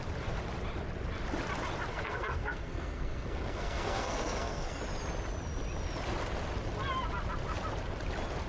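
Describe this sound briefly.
Outdoor ambient field recording.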